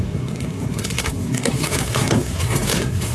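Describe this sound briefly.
Light crinkling and scattered clicks from a sealed trading-card box and its plastic wrap being handled, over a faint steady low hum.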